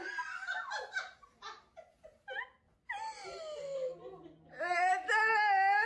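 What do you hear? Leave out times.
A woman laughing and giggling nervously.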